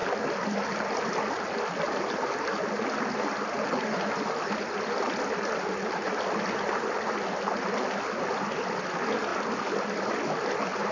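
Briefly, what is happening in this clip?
River water running over rock ledges and small rapids, a steady rush.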